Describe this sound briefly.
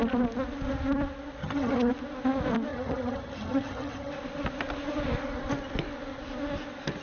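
Many honeybees buzzing in flight around the microphone, a steady droning hum that wavers slightly in pitch. The colony is stirred up after its hive was opened and worked. Low rumbling thumps and a few sharp clicks sound underneath.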